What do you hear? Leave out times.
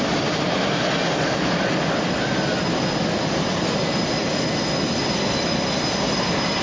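Single turbofan engine of an L-39C Albatross jet trainer flying aerobatics overhead: a steady rushing jet noise with several high-pitched whine tones that drift slightly in pitch as the jet manoeuvres.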